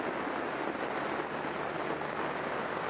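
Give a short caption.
Honda Rebel 250's parallel-twin engine running at a steady cruise under a dense rush of riding wind over the microphone.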